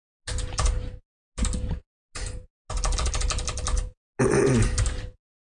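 Computer keyboard typing in quick bursts of keystrokes separated by short pauses, as a terminal command is typed out. About four and a half seconds in, a brief wordless voice sound, the loudest moment, rises over the keys.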